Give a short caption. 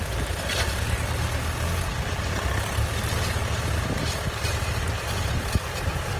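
Diesel engines of two farm tractors, a Mahindra 575 DI and a Swaraj 744, running steadily under load as they drag disc implements through the soil.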